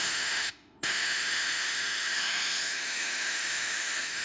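Compressed-air blow gun blasting air out through a pleated paper mower air filter from the inside to clean it: a short hiss, then a long steady hiss from about a second in.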